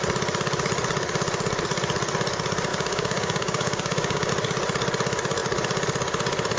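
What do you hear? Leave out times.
Small tour boat's engine running steadily while the boat is under way.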